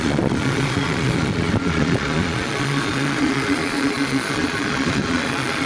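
Double-stack container train's well cars rolling past: a steady rumble of steel wheels on rail with a steady low hum underneath.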